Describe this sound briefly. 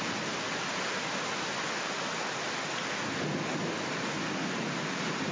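Torrential rain pouring down, a dense, steady hiss.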